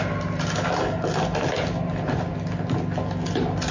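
Scattered light clicks and taps of small objects being handled, irregular, about one to two a second, over a steady low hum.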